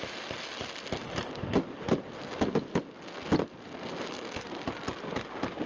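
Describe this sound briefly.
Fireworks display: aerial shells bursting, with many sharp bangs in quick, irregular succession over a continuous noisy din.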